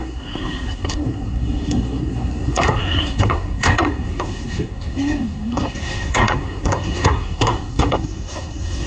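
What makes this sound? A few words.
hand tools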